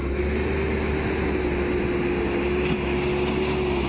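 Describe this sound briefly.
JCB backhoe loader's diesel engine running loud while loading sand.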